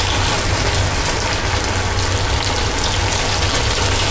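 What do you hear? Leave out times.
Sabudana vadas frying in hot oil in a pan, a steady crackling sizzle.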